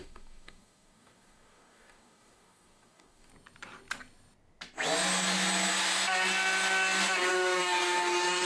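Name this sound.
router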